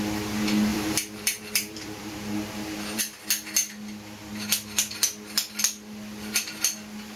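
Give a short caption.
Irregular sharp metal taps and knocks, a hammer or tool striking airgun parts to work loose a stuck component, over a steady low hum.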